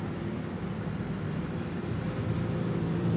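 A steady engine-like hum over a constant noise bed, its low tone growing slightly louder near the end.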